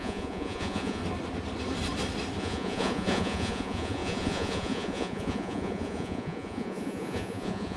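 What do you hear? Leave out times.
Hankai Tramway streetcar running along the rails, heard from inside the car.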